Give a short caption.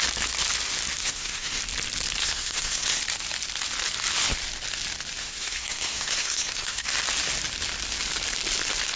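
Crumpled ball of plastic bubble wrap squeezed and rubbed in the hands close to the microphones: a dense, continuous crinkling crackle, mostly high-pitched, with scattered sharper clicks.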